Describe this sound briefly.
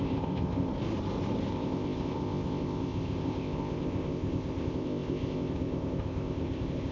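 Motor vehicle engine running steadily at an unchanging level, without pauses or changes in pitch.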